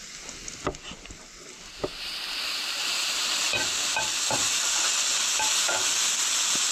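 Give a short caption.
Food frying in a pan on a camp gas stove: diced onion sizzling, with sharp clicks of a knife and spatula.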